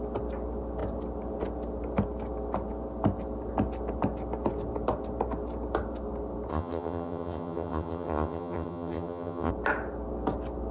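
Bubbles of a giant silicone dinosaur pop-it being pressed in by fingertips: a string of soft, irregular pops, roughly one or two a second, a few louder ones about nine and a half seconds in.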